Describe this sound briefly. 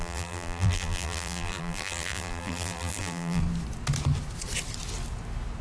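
Trading cards and foil card-pack wrappers being handled on a table: a few sharp knocks and taps.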